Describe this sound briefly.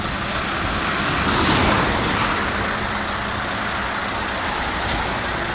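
Fire engines driving past on a motorway.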